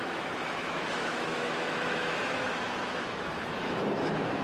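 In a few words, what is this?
excavator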